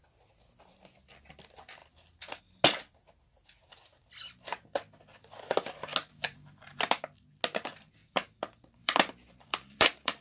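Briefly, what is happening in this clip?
A cardboard toy box with a clear plastic window being handled and turned over in the hands.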